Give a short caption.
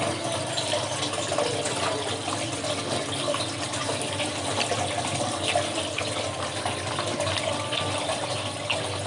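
Wet eating sounds: slurping sweet-and-sour sauce and sucking clams and mussels from their shells, and chewing, with many short clicks and smacks.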